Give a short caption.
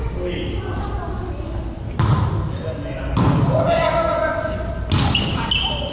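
A volleyball being struck during a rally.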